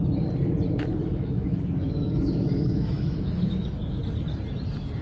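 Outdoor park ambience: a steady low rumble with faint bird chirps in the middle and a single sharp click about a second in.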